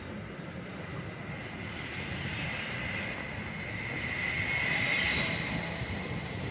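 Leo Express Stadler FLIRT electric multiple unit rolling along the platform: a steady rumble of wheels on rail under a high, thin whine that grows louder to a peak about five and a half seconds in.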